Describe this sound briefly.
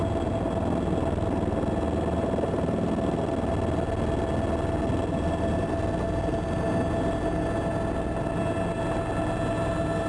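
Tour helicopter's turbine engine and rotor heard from inside the cabin: a loud, steady drone with a constant high whine.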